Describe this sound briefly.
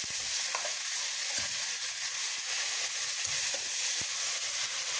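Pork, cabbage and carrots sizzling as they fry in a pan, nearly cooked, with scattered clicks and scrapes of stirring.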